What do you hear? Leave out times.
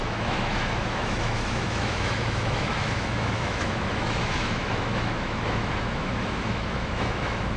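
Hankyu 7000 series electric train standing at a station: a steady hum from its onboard equipment with a few even low tones, and no rising or falling motor whine.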